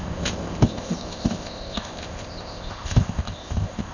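Footsteps on dirt ground, heard as a series of irregular thuds. A sharper thud comes just under a second in and another about half a second later, with a quicker cluster near the end.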